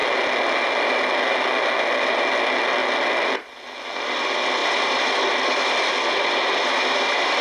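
Loud, steady static hiss from an Icom shortwave communications receiver in AM mode as its tuning knob is turned across empty frequencies of the 22-metre band. The hiss drops out briefly just under three and a half seconds in, then returns.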